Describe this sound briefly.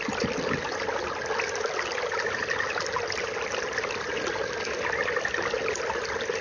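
Small brook babbling and trickling steadily.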